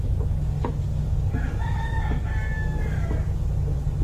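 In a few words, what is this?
spatula stirring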